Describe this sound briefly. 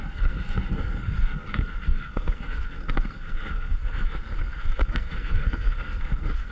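Rumble and irregular knocks from a GoPro strapped to the chest of a running wolf: wind buffeting the camera and the jolts of the animal's strides.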